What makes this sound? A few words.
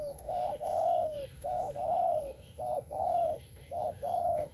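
dove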